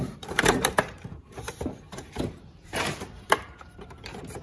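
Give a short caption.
Plastic housing of an Aiwa CD radio-cassette boombox being handled and taken apart by hand: irregular clicks, taps and knocks of plastic parts.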